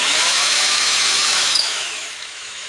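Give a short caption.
Electric drill running through a Powerfix 90-degree angle drill attachment, its twist bit boring a hole in a strip of wood.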